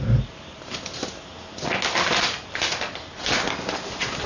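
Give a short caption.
Sheets of printed paper rustling as they are picked up from a table and handled, in short scattered rustles.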